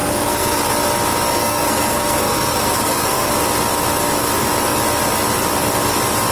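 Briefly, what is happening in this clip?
Outdoor condensing unit of a 2004 American Standard Allegiance 12 central air conditioner starting up.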